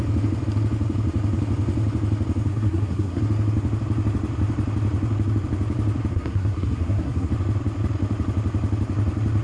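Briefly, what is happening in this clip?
ATV engine running at low revs with a choppy, uneven beat.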